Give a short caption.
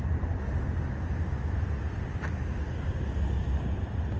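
Steady low rumble of wind buffeting the microphone over city traffic noise, with a few faint clicks.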